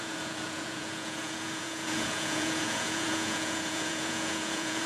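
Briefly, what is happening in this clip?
Handheld rotary tool running steadily while sanding a piece of G-10 fibreglass, its motor making a steady high hum.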